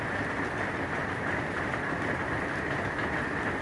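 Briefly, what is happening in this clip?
Steady rain falling on an aluminum patio cover, heard from beneath it as a continuous, even hiss.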